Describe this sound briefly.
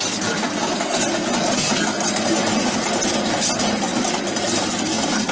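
Homemade propane-fired coffee roaster running: steady burner and drum-drive noise.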